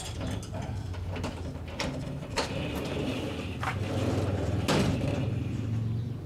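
Glass-panelled door being opened: a series of clicks and knocks over a steady low hum, the sharpest click about four and a half seconds in. The hum cuts off suddenly just before the end.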